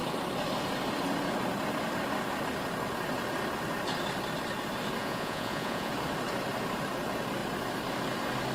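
Steady low hum of a car idling while stopped at a traffic light, heard from inside the cabin.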